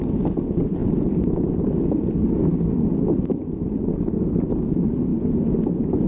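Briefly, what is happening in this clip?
Steady wind rushing over the camera's microphone while riding a mountain bike, with scattered small knocks and rattles from the bike on the trail.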